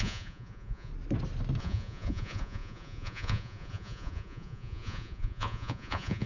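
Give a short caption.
Hand tools working the hood hinge bolts on a car.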